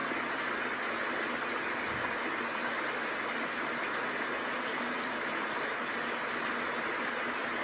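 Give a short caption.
Steady rushing of a waterfall and the stream below it, an even noise that does not change.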